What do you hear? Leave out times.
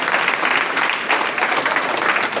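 Large audience giving a sustained standing ovation: dense, steady applause of many hands clapping in a cinema auditorium.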